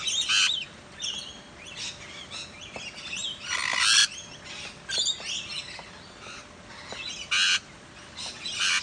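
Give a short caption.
Rainbow lorikeets screeching: many short, shrill calls at irregular intervals, a few much louder than the rest.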